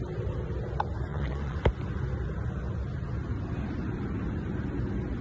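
Steady low rumble of a car running, heard inside its cabin, with a sharp click about one and a half seconds in.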